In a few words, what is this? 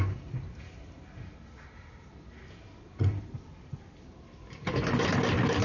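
sewing machine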